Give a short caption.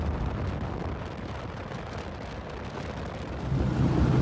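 Boat under way: a motor's steady low hum with wind buffeting the microphone and water rushing past the hull.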